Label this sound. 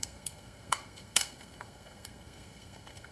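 dash cam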